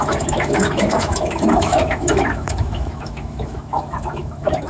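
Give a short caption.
River water splashing and lapping against the hull of a small jon boat under way.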